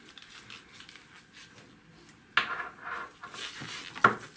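Handling noise from a tank gunner sight display unit being turned over on a workbench with gloved hands: soft rubbing and shuffling, with a knock a little past halfway and a sharper knock near the end as the housing bumps the bench.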